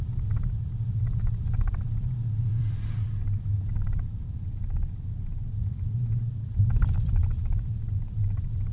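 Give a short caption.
Steady low rumble of a car's engine and tyres on pavement, heard inside the cabin while driving along.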